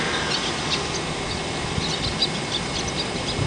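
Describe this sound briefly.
Wetland ambience.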